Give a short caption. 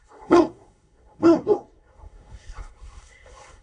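A dog barking at close range: about ten short, loud barks, many in quick pairs.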